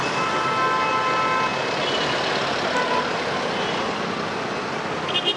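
Road traffic noise, with a vehicle horn sounding for about a second and a half near the start and shorter horn toots later, cutting off suddenly at the end.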